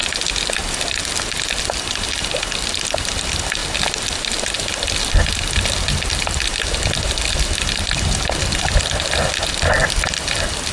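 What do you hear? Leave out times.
Underwater reef sound picked up by a GoPro in its housing: a steady scatter of sharp clicks and crackles, typical of snapping shrimp on a coral reef.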